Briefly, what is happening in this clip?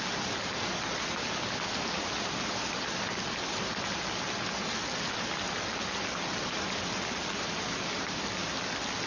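Gentle steady rain: an even hiss of rainfall with scattered small drop ticks, unchanging throughout.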